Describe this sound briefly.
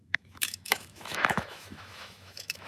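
Plastic Duplo pieces clicking and knocking as they are handled.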